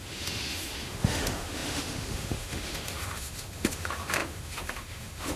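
Hydraulic hoses and quick-connect fittings being handled: soft rubbing of hose with a few light clicks and taps of metal fittings.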